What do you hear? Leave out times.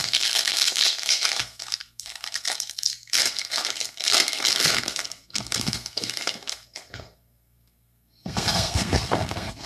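A Topps Chrome baseball card pack's foil wrapper being torn open and crinkled by hand in irregular rustling bursts.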